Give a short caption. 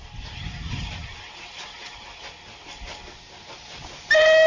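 Steam locomotive passing with a train of coaches, its exhaust beats and wheels on the rail joints running under the steam.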